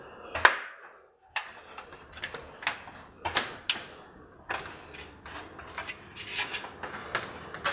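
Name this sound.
ladder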